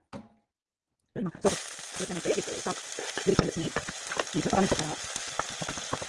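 Chopped onion sizzling in hot olive oil in a pot while being stirred with a spoon, the onion browning. The sizzle cuts in suddenly about one and a half seconds in, after a brief silence, and runs on steadily with small scraping clicks from the stirring.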